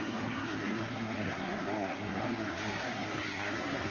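Motocross dirt bike engine revving on the track, its pitch rising and falling as the throttle opens and closes.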